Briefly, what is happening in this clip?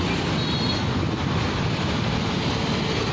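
Steady rush of street traffic noise, even and unbroken, with no single event standing out.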